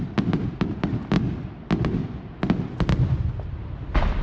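Fireworks display: a rapid, irregular volley of sharp firework bangs, about a dozen in the first three seconds. About four seconds in there is a deeper, broader blast with a rushing hiss.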